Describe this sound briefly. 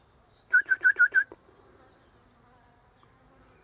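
Eastern rosella calling: a few short bursts of fast, harsh chattering notes.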